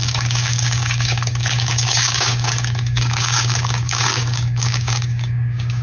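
Crinkling and tearing of a baseball card pack's foil wrapper as it is ripped open by hand: a busy run of crackles, loudest about two seconds in, dying down after about five seconds.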